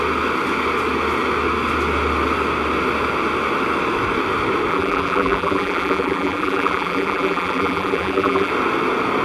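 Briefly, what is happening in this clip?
Gas torch flame hissing steadily against an AA alkaline battery.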